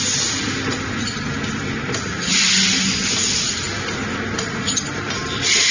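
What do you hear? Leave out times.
Autompack ATM-240C volumetric-cup vertical packing machine running.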